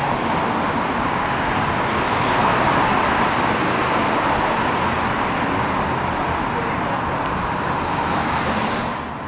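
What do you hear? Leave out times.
City street traffic.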